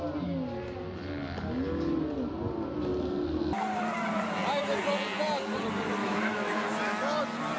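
Small racing hatchbacks' engines revving up and falling back in overlapping swells as the cars take a corner. Just under four seconds in, the sound cuts abruptly to a brighter recording: a steady engine drone with voices and many short squeals.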